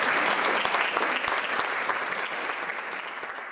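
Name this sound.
applause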